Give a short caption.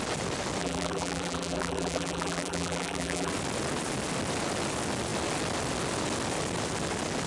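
Racing vehicle running flat out: a loud, steady rush of engine and wind noise across the microphone.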